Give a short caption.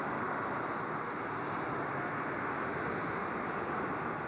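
Boeing 787-8 Dreamliner's jet engines at takeoff thrust as it climbs away: a loud, steady rush of engine noise that slowly fades as the aircraft recedes.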